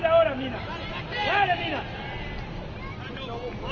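Distant shouting voices at a soccer match, two short calls about a second and a half apart, over faint stadium ambience.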